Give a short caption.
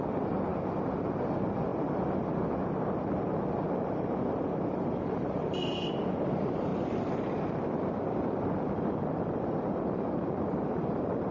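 Steady rush of wind on the microphone and road noise from a vehicle travelling along a paved road, with a few brief high-pitched sounds late on.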